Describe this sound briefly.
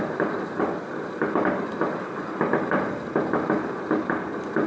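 Distant fireworks going off in quick succession.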